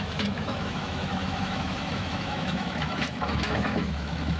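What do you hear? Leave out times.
Diesel engines of a Hitachi excavator and dump trucks running steadily with a low rumble. Short knocks and hisses come now and then.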